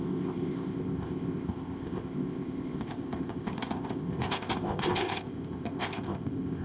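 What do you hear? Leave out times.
JCB backhoe loader's diesel engine running steadily under load as the backhoe digs, with repeated knocks and clatter of the bucket in rocky soil and stones.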